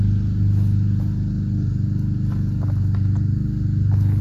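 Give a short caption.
A steady low machine hum, swelling and easing slightly in level, with sparse soft crackles and ticks of hands digging and sifting through potting soil in a plastic container as sweet potatoes are pulled out.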